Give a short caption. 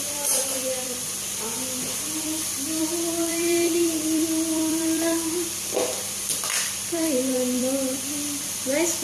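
A woman humming a slow tune with long held notes, over a steady hiss.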